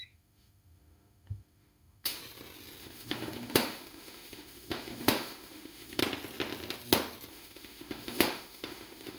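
A Jacob's ladder driven by a homemade high-voltage ZVS driver switches on about one and a half seconds in. The arc gives a steady hissing buzz, broken by sharp cracks roughly once a second.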